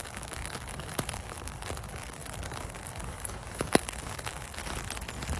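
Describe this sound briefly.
Steady rain falling.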